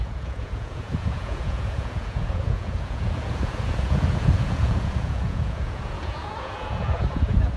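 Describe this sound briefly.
Wind buffeting the microphone in gusts over the wash of water along the hull of a sailing schooner under way.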